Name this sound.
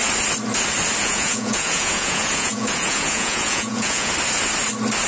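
air blow gun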